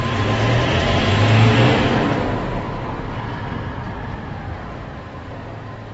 瓊林聚落, Jinhu Township - Old building settlements
Birds singing, Traffic Sound, Old building settlements
Zoom H2n MS+XY